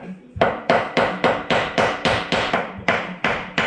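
Quick, even hammer taps, about four a second, starting about half a second in: a small hammer tapping a card template against the engine's intake port face to cut the port outlines into it for a flange pattern.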